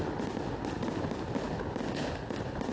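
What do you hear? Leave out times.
Fireworks display.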